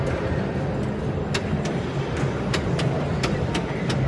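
Wheel of Fortune pinball machine in play: irregular sharp clicks and knocks of the ball and flippers, several a second at times, over a steady low hum.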